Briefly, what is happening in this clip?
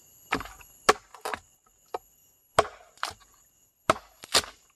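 A machete chopping firewood on a log.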